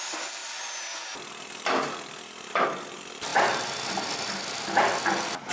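An angle grinder with a cutting disc whines up in pitch and holds as it cuts into a steel bar. This is followed by a run of sharp, irregular metal clanks and knocks from work on steel.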